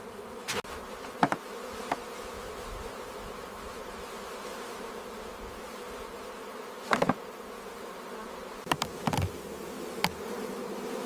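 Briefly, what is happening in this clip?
Honeybees buzzing around the hives in a steady drone.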